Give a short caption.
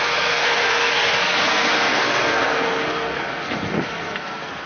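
Farm tractor pulling a train of wooden fruit-bin trailers passes close by.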